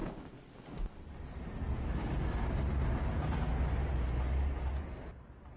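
City street traffic: a heavy vehicle passing, a low rumble with a thin high squeal, swelling from about half a second in and cutting off abruptly near the end.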